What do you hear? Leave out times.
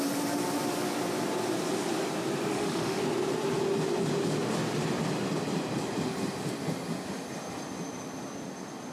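JR 113 series electric train pulling away from the platform as it accelerates.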